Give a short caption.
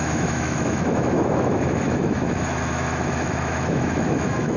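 Engine of a hydraulic boat-lift tractor running steadily.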